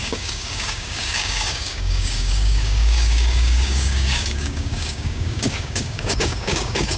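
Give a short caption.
Hand tools, a hoe and a short pick, scraping and chipping into a packed earth wall, ending in a run of quick scratchy strikes.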